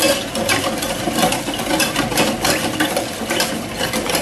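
Metal spoon stirring palm sugar and water in a stainless steel pot, clinking and scraping on the sides and bottom in quick, uneven strokes as the sugar is worked until it dissolves.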